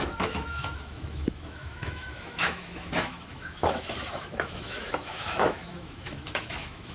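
Metal baking trays being handled, with irregular clinks and knocks of metal on metal as a metal spatula works at a tray of baked cakes. There is a sharp knock about a second in and a louder clank about two-thirds of the way through.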